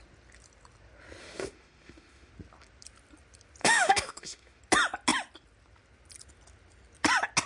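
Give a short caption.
A woman coughing hard in fits after choking on a mouthful of food.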